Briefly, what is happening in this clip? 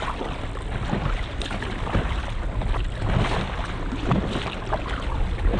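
Kayak under way on open water: a steady rush of water along the hull with irregular splashes, and wind buffeting the microphone.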